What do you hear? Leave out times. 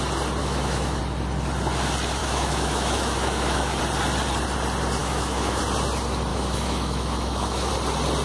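A muffled low rumble with a few faint clicks.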